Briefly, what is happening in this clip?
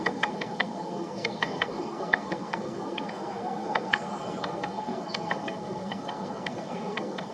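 Great spotted woodpecker pecking at a pine cone wedged in its trunk anvil to get at the seeds: sharp, irregular beak taps, often several in quick succession.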